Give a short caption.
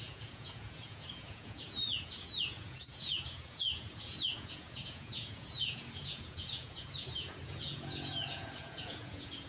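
Outdoor ambience.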